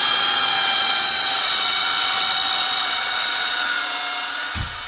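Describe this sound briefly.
Metal chop saw with a worn-out blade cutting through two clamped 40 by 20 mm steel box-section rails: a loud, steady grinding with a whine that slowly falls in pitch.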